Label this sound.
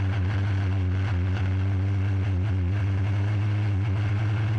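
race car engine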